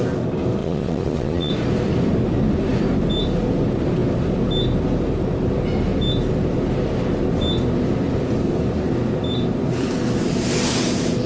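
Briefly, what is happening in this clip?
Steady hum inside a ThyssenKrupp elevator car.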